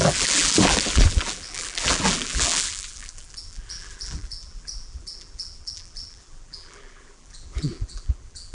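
Footsteps crunching through dry leaf litter and brush for about three seconds, then a small bird calling a quick series of short, high chirps, about three a second. A few more footsteps come near the end.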